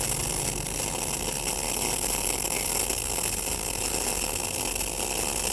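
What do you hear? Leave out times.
MIG welding arc from a TOPGUN MIG 315VS welder on single-phase power, burning steadily on 30 mm thick steel plate with the torch weaved from side to side.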